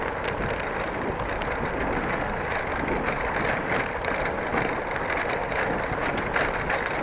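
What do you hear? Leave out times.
A bicycle being ridden along a narrow gravel path.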